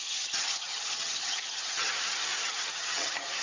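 Onion paste frying in hot oil with cumin seeds in a stainless steel pan: a steady sizzle as the wet paste hits the oil, with a few scrapes of a wooden spatula spreading it.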